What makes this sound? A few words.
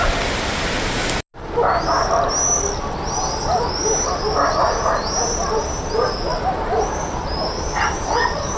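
bird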